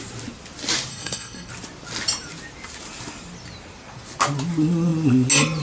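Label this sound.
tyre lever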